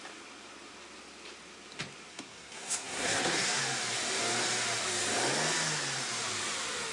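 Mercedes-Benz W210 E320's 3.2-litre V6 petrol engine idling, then revved twice in quick succession from a little before halfway, the pitch rising and falling back to idle each time.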